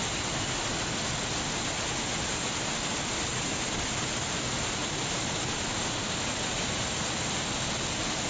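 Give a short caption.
Steady rushing of a waterfall pouring into a rocky pool.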